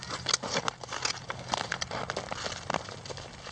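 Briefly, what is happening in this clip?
Hockey skates on frozen pond ice.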